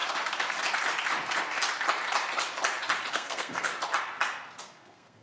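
An audience applauding after a speech, with many hands clapping together; the applause dies away about four and a half seconds in.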